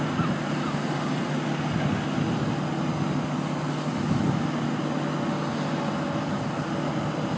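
Heavy diesel engine running steadily with an even low hum.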